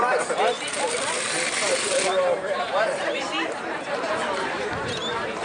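Overlapping voices of players and people at the field chattering, too indistinct for words, with a high hiss under them that cuts off suddenly about one and a half seconds in.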